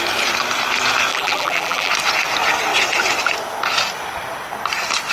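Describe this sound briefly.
Plastic spoon stirring a runny, not-yet-activated glue-and-water slime mixture in a plastic tub: irregular soft clicks and scrapes.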